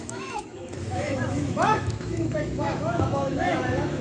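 Children's voices while they play: many short, faint calls and shouts that rise and fall in pitch, overlapping through the whole stretch.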